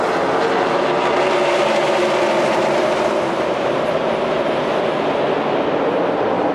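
A pack of NASCAR Cup stock cars' V8 engines at full throttle as the field accelerates on a restart, blending into one dense, steady engine sound.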